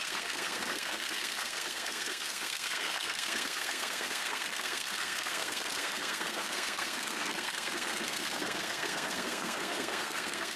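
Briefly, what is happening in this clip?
Hailstorm with rain: hailstones and rain pelting down on grass in a dense, steady hiss of countless small impacts.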